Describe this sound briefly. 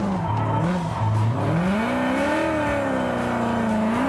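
Ford Mustang V8 drift car's 930-horsepower engine revving up and down, rising and falling a few times.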